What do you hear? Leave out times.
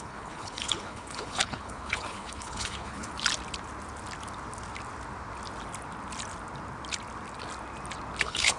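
River water lapping against the shore in small, irregular splashes over a steady wash. Underneath, a low rumble from traffic passing over a bridge comes and goes.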